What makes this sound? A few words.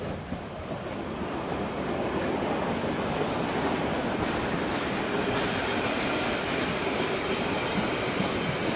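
steam locomotive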